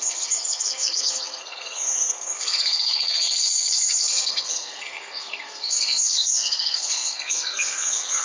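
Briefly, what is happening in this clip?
High-pitched chirping and twittering calls in repeated bouts, many of them fast trills, with short lulls between bouts.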